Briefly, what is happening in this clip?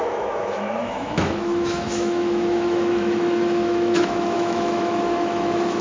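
Cyclone dust extractor starting up for its first test on the new pipe network.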